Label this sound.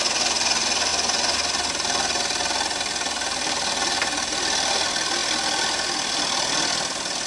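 milling machine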